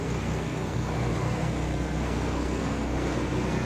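An engine running steadily with a low, even hum, loud and continuous.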